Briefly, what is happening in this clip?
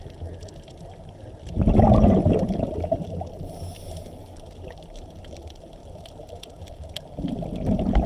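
Underwater scuba exhalation.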